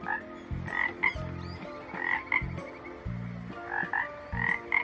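Frogs croaking: short calls that come in pairs and small clusters, a group every second or so.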